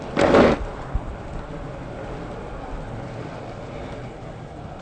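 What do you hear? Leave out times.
Longboard wheels rolling steadily over a rough path surface, a continuous grinding rumble.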